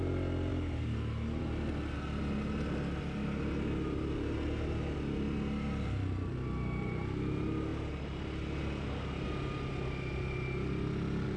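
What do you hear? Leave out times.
ATV (quad bike) engine running under way, its note rising and falling with the throttle.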